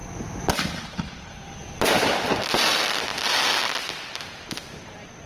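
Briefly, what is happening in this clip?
Aerial fireworks.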